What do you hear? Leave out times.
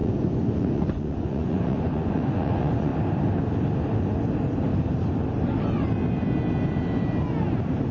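Steady low roar of an airliner's passenger cabin in flight on approach: engine and airflow noise heard through the fuselage.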